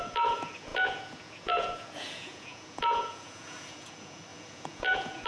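Telephone keypad tones from a phone built into a shoe, dialled one key at a time: about seven short two-tone beeps at uneven intervals, with a pause of about two seconds in the middle.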